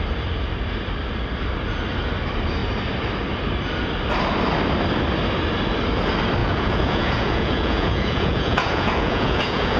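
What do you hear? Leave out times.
New York City Subway train coming in through the tunnel and running into the station alongside the platform.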